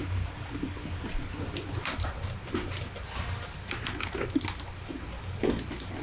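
Hands handling a glossy plastic motorcycle helmet shell while wiping it with a microfiber cloth: light, irregular clicks and taps, the sharpest about one and a half seconds in, over a faint low hum.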